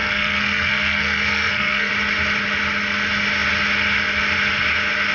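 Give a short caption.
Ski-Doo touring snowmobile engine running steadily while the sled cruises along the trail.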